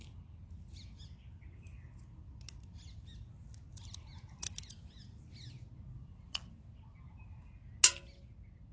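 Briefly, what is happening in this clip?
Birds calling over a steady low rumble, with a few sharp clicks and snaps from a rubber-band-and-bottle-cap shibori binding being undone by hand.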